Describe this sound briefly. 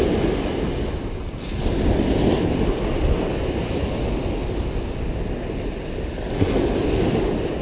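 Small waves washing on the shore with wind on the microphone.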